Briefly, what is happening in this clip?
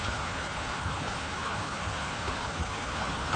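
Heavy rain pouring down steadily in a thunderstorm.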